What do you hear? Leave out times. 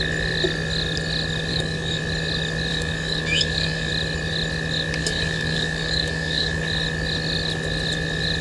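Night chorus of bushveld insects: a steady high trill with an evenly pulsing chirp above it, over a low steady hum.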